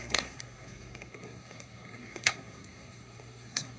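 Clear plastic doll packaging being handled and pulled apart: a few sharp crackles and clicks, two or three close together near the start, another about two and a half seconds in and one near the end.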